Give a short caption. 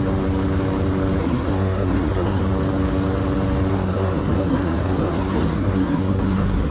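Ultralight aircraft's engine and propeller running steadily at an even pitch.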